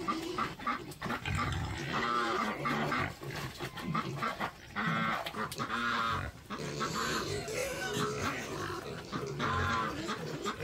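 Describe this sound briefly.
Farm animals calling.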